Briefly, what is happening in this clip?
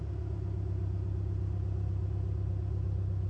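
Dune buggy engine running and being blipped, revving up and dropping back several times.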